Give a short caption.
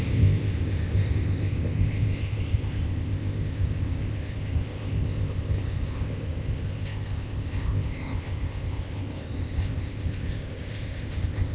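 A double-stack container freight train rolling past: a steady low rumble of wheels on rail, with faint high wheel squeals now and then.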